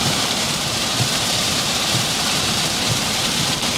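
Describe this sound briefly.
Heavy rain pelting the windshield and roof of a moving vehicle, heard from inside the cabin as a steady hiss.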